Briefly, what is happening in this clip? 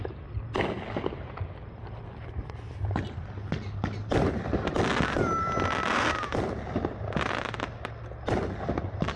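Aerial fireworks shells bursting.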